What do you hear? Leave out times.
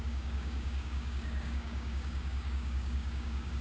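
Steady low engine rumble, like an engine idling, with a faint steady hum above it.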